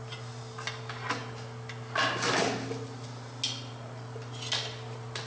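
Light metallic clicks and clinks of steel parts being handled and fitted at a machined bore in a Kubota diesel engine block, about nine scattered knocks with the loudest pair a little past one and a half seconds in. A steady low hum runs underneath.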